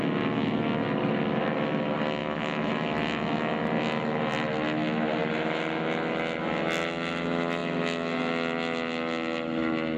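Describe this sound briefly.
Several North American T-6 Texans flying overhead in formation, their Pratt & Whitney R-1340 nine-cylinder radial engines and propellers droning steadily. The tone slowly sweeps up and down as the aircraft move across the sky.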